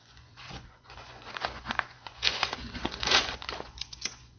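Plastic packaging crinkling and rustling in a string of irregular handling noises as plastic-wrapped first-aid supplies are pushed back into a fabric pouch, the loudest crinkle a little past three seconds in.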